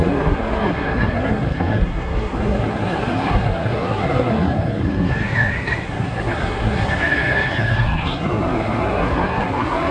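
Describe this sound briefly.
Sodi RTX electric kart's motor whining, its pitch gliding up and down as the kart speeds up and slows through the corners, over constant road noise from the tyres and chassis. Short tyre squeals come in several corners.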